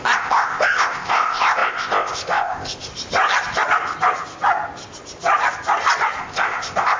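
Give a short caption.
Dogs barking in rapid, repeated bursts at a decoy in a padded bite suit during protection work.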